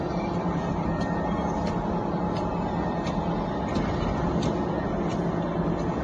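Dumpling wrapper machine running: a steady motor hum with light, evenly spaced clicks, about three every two seconds.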